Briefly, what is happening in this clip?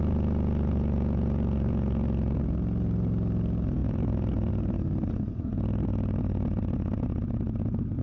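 Triumph Scrambler 1200 XC's 1200 cc parallel-twin engine running under a rider at road speed.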